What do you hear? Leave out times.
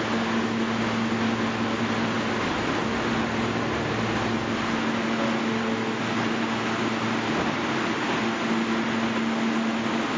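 An R160 subway train standing at a station platform, its air-conditioning and onboard equipment running with a steady low hum over a constant rushing noise.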